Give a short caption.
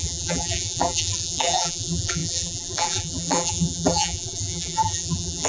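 Minced mutton (keema) frying in a pan of masala with a low, steady sizzle.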